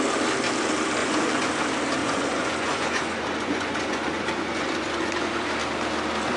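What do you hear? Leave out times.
HO scale model diesel locomotives running with a freight train: a steady mechanical running sound with many small clicks from the wheels over the track.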